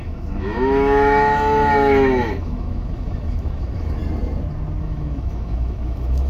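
Zebu cattle in a pen: one animal gives a single loud moo of about two seconds, starting about half a second in, over a steady low rumble.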